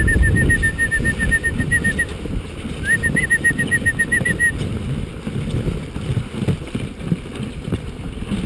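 Dog sled running over a snowy trail behind a husky team: a steady low rumble of runners and wind. In the first half come two quick runs of high squeaky chirps, about six a second, each run lasting a second or two.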